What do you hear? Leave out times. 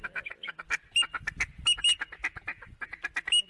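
Duck call blown in a fast feed chatter.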